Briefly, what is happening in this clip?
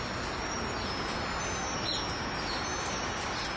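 Wind chimes ringing, struck irregularly, with long, overlapping high-pitched tones, over a steady soft hiss.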